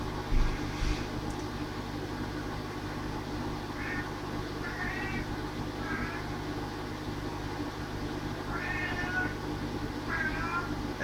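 A house cat meowing: about five short, faint meows starting about three seconds in, after a low thump near the start, over a steady low hum.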